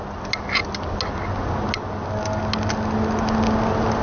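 A man drinking from a glass beer bottle: three short sharp clicks in the first two seconds and a few fainter ticks after, over a faint steady low engine hum.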